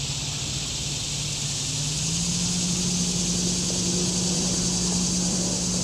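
A distant engine drones steadily, its pitch rising a little about two seconds in and then holding.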